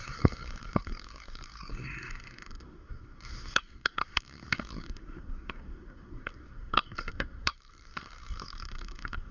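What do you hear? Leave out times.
A conventional saltwater reel being cranked hard to bring in a hooked king mackerel: its gears whir and click in uneven spells as the handle turns, over low wind rumble on the microphone.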